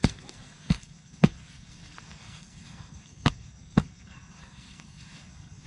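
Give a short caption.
Digging by hand into sandy soil at a land crab burrow.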